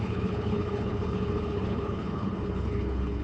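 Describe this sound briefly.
Vertical bandsaw running steadily, its blade cutting into plywood as an interior notch is worked out with a series of short cuts.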